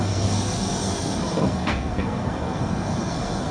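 Steady low hum and hiss inside a Comeng suburban train carriage, with a single sharp clunk about two seconds in.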